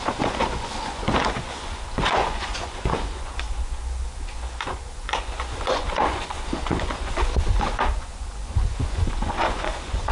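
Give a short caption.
Footsteps going down wooden stairs into a basement: a string of irregular knocks and thuds, over a steady low rumble.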